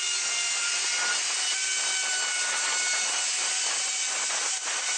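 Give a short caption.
Maktec MT362 plunge router running at speed and cutting into plywood: a steady high whine over the hiss of the bit in the wood.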